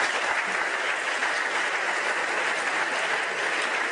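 Audience applauding: dense, steady clapping from a large crowd that cuts off suddenly at the end.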